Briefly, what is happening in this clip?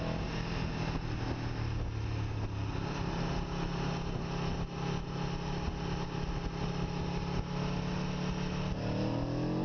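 Aprilia Tuono V4 1100 RR's V4 engine heard from on the bike: running steadily at low revs.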